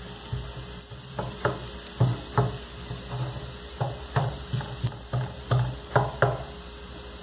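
Chopped garlic sizzling in oil in a nonstick frying pan, stirred with a wooden spoon that knocks and scrapes against the pan about a dozen times.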